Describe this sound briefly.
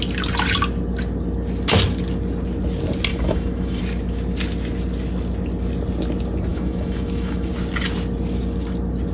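Water dripping and splashing in a kitchen sink as chitterlings are cleaned by hand.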